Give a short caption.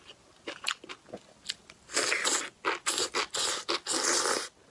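A person eating spicy enoki mushrooms in chili oil: wet, clicky chewing and slurping of the mushroom strands, with three louder, denser spells of slurping spread through.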